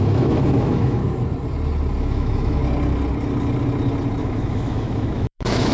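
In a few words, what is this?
truck engine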